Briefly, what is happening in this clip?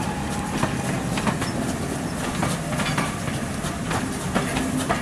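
A railway train running past, its wheels clicking over rail joints above a steady rumble.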